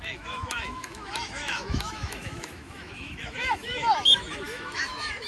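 Overlapping voices of players and spectators at a youth soccer game: scattered calls and shouts mixed into a general hubbub. A couple of brief low thumps come a little past one and a half seconds in.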